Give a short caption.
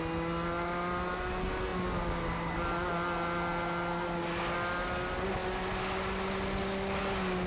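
125cc two-stroke kart engine at racing speed, heard from on board the kart.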